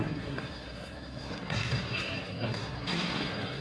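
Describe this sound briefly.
Large echoing sports-hall ambience with indistinct voices in the background and several loud thuds on and off, with a faint high steady tone coming and going.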